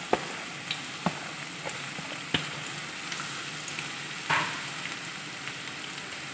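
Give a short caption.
Finely chopped onions hitting hot coconut oil in a nonstick pan: a sudden burst of sizzling as they go in, settling into a steady frying hiss with occasional sharp pops.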